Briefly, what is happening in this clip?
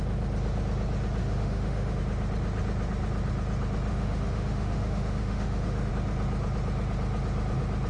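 Allis-Chalmers 5050's three-cylinder diesel engine running steadily at low speed, with no revving.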